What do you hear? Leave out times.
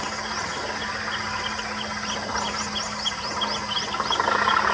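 Insects chirping in a rapid, steady ticking chorus over a steady low hum.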